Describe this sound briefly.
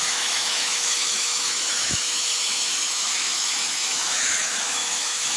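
Modified handheld vacuum cleaner running as a blower through a long flexible hose: a steady motor whine over a strong rush of air.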